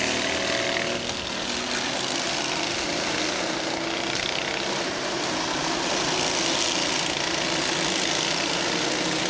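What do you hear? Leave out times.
Several racing karts' engines running at speed together, their pitches rising and falling as the karts accelerate and brake through the corners. A few short high squeals of tyres sliding.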